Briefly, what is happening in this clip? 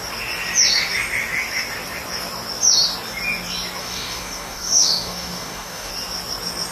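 Forest ambience: a steady high insect trill.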